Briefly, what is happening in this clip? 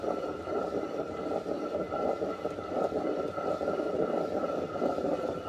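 Hand-turned stone quern grinding grain: the upper millstone rotates on the lower one in a continuous, unbroken grinding rumble, with a faint steady high tone running through it.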